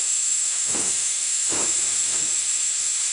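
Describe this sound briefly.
Steady loud hiss of compressed air blowing through a GEP-2 hot-air plastic welding gun.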